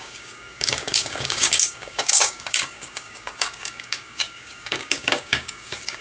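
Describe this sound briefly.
Small Phillips screwdriver taking the screws out of a plastic charging-cradle case: quick runs of faint light clicks, a few sharper knocks as screws and tool are handled, and plastic case parts clicking and scraping as the case is worked apart.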